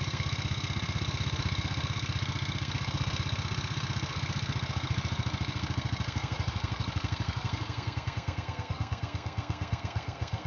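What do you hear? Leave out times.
Honda XRM110's single-cylinder four-stroke engine running steadily at idle with a fast even pulse, on its newly fitted four-pin Skygo CDI and new spark plug.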